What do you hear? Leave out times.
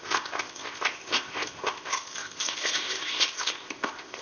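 Close-up mouth sounds of biting into and chewing crispy Jollibee fried chicken: the breaded skin crunches in a dense, irregular run of crackles.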